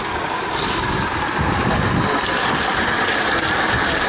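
O gauge live steam locomotive running along garden railway track: a steady hiss and rumble.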